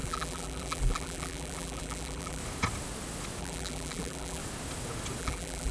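Scattered light clicks and knocks from handling a painted wooden table leg as it is worked loose from the table. There are a handful of irregular ticks, the sharpest about two and a half seconds in.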